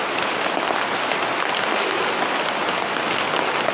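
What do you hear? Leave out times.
Rain falling: a faint steady hiss with scattered single drops ticking at irregular moments.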